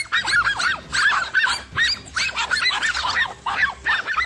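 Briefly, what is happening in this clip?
Several dogs barking and yelping in rapid, overlapping, high-pitched calls without a break, a pack harassing a cornered monitor lizard.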